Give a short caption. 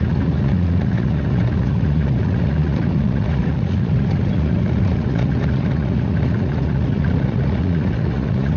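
Hunslet narrow-gauge diesel locomotive's engine running steadily as it hauls the train along the line, heard from the cab.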